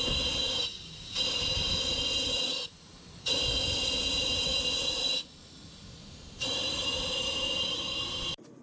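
Compressed air from a leak-down tester hissing through the cylinders of a 1968 Austin-Healey Sprite's four-cylinder engine. The hiss cuts out and comes back three times, then stops abruptly near the end. Air leaking into another cylinder is the sign of a failed head gasket.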